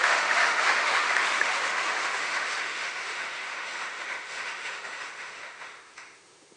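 Audience applause, loudest at the start and fading away over about seven seconds, with a single click near the end.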